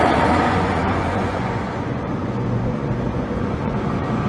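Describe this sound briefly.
Engine and road noise of a moving car heard from inside the cabin.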